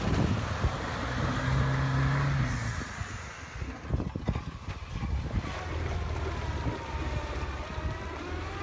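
Off-road 4x4's engine revving as it drives through a deep, water-filled muddy rut, with mud and water splashing around the wheels. The engine pitch rises and falls in the second half.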